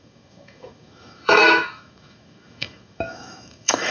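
A spatula and a glass mixing bowl clinking as butter is scraped out over a steel mixer bowl. There is one clear clink about one and a half seconds in that rings briefly, then a few faint ticks.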